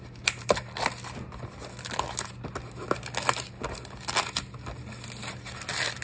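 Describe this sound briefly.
Cellophane shrink-wrap being torn and peeled off a cardboard trading-card box.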